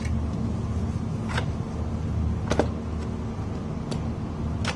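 Light metallic clicks, about five scattered over a few seconds, as a bicycle chain is lifted off the chainring and the crankset is handled.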